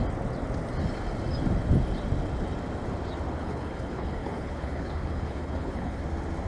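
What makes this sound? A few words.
road traffic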